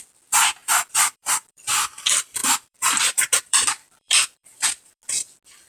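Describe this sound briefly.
Close-up eating sounds from a fried chicken leg.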